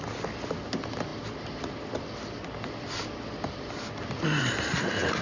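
Hands working a plastic-backed vinyl door panel, with faint scattered clicks and light scratching. About four seconds in there is a louder scrape and rustle, ending in a sharp click.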